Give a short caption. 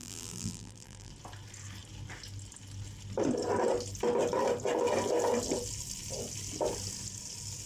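Minced garlic sizzling steadily in a large metal pot, with a metal slotted spoon stirring and scraping against the pot.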